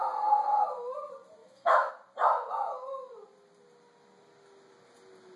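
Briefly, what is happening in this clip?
A recording of wolves howling: long overlapping howls that glide slowly up and down.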